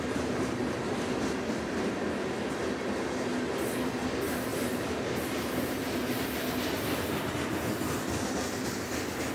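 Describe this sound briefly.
Freight cars rolling past close by, a steady, loud rumble of steel wheels on the rails that carries on without a break.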